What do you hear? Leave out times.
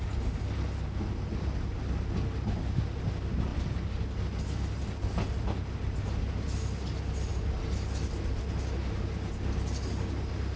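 A diesel railcar running along the track, heard from inside the car.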